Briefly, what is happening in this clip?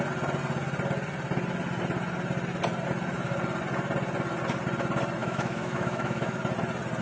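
Small single-cylinder four-stroke petrol engine of a walk-behind power tiller idling steadily on the spot, not under load.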